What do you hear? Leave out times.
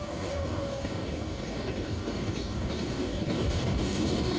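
Union Pacific diesel locomotives passing over a grade crossing, their multi-note air horn sounding in blasts over a deep engine rumble.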